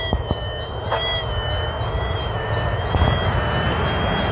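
Minelab SDC 2300 gold detector sounding its continuous, slightly wavering tone as the coil is swept back and forth over a faint buried target. A few short knocks come through, about a third of a second in, half a second in and near three seconds.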